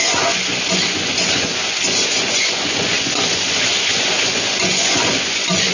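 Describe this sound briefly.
Shredded rupchand (pomfret) fish with onion and chilli sizzling as it dry-fries in a kadai.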